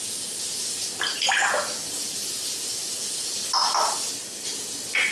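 African grey parrot making three short, sharp calls, the loudest about halfway through, over a steady low hiss.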